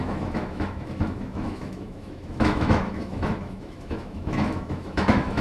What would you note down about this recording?
At the roof level of the old mill. The sound of the flour mixers internal mechanic. Im Dachgeschoß der Mühle. Eine Aufnahme der inneren Mechanik des Mehlmischers. À l’étage sous le toit du vieux moulin. Le bruit extérieur du moulin à farine.